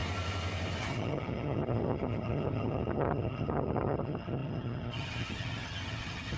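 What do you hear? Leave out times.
WDP4D diesel-electric locomotive pulling away under power, with a steady low engine drone and a whine that fades as it passes.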